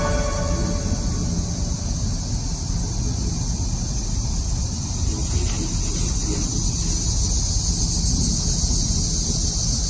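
Steady high chirring of an insect chorus outdoors, with a low rumble underneath; both cut off suddenly at the end.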